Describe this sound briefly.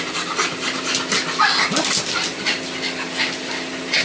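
Pug panting, a run of short breaths.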